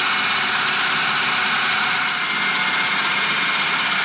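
Idealife IL-222 food processor's 800 W electric motor running at a steady high whine, its chopper blade grinding beef and seasonings into a smooth meatball paste.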